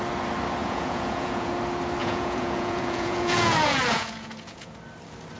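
A heavy machine's engine running steadily under load while it pushes over a tree. About three and a half seconds in there is a loud cracking crash as the tree gives way, and the engine's pitch drops, settling to a lower, quieter run.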